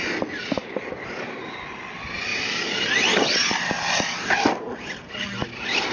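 R/C monster truck's motor revving up and down in quick rising whines, with sharp knocks and clatter as the truck bounces, lands jumps and hits the dirt.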